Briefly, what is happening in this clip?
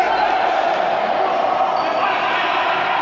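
Futsal match sounds in an echoing sports hall: ball strikes and players' feet on the court, with players and spectators calling and shouting throughout.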